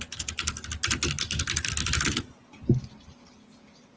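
Computer keyboard typing: a quick run of keystrokes for about two and a half seconds, then a single further click about half a second later.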